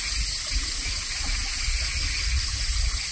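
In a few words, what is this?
insects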